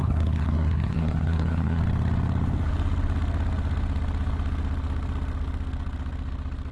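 Harley-Davidson Dyna Wide Glide (FXDWG) V-twin engine running with a rapid, even pulse. Its note shifts about two and a half seconds in, and the sound gradually fades out.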